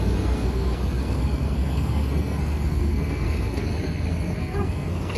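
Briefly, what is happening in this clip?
Road traffic on a busy highway.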